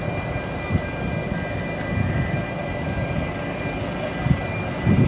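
Narrow-gauge steam train's carriages rumbling slowly over a road level crossing, with a few steady high tones held throughout, as from the crossing's warning alarm, and some louder low thumps near the end.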